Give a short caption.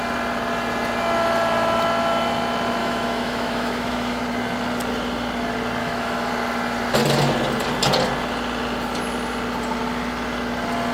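John Deere 2038R compact utility tractor's three-cylinder diesel engine running steadily at working speed while the front-end loader works.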